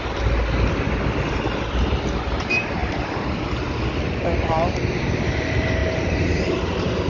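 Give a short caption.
Road traffic going by: cars and a truck passing on the asphalt.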